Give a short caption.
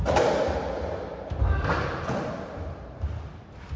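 Racketball being played on a squash court: the hollow rubber ball thudding again and again off the rackets, walls and floor, each hit echoing briefly in the court.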